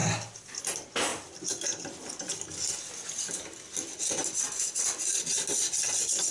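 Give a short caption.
Two thin wire hooks being pushed down and worked up and down in a clogged bathroom-sink pop-up drain, scraping and clicking against the metal drain fitting.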